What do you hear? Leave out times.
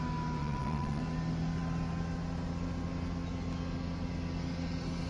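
Heavy diesel engine, most likely the mobile crane's, running at steady raised revs.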